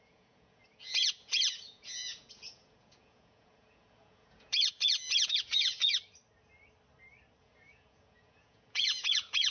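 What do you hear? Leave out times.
Indian ringneck parakeets squawking.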